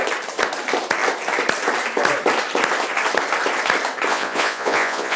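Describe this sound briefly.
A small gathering applauding.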